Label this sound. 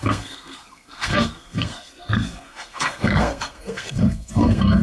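pig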